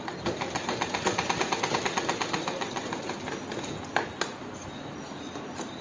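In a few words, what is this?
sewing machine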